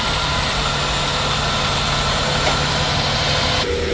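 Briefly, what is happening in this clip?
Heavy-haul truck diesel engines running steadily as a multi-axle superload trailer rolls past.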